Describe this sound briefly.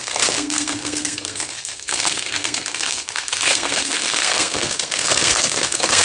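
Plastic clothing packaging crinkling and rustling as clothes are handled and unwrapped, in an irregular run of crackles.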